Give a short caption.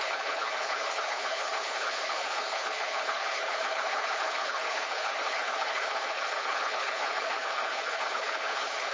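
Small metal lathe running steadily, its motor and spindle making an even whine while a brass workpiece spins in the chuck and is worked by hand.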